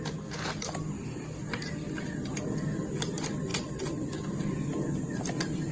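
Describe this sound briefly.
Scattered light clicks and taps of hand tools and plastic as a motorcycle's handlebar switch housing is unscrewed and worked loose, over a steady low hum.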